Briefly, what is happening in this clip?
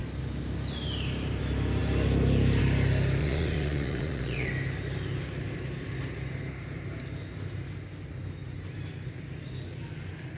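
Low engine rumble of a passing motor vehicle.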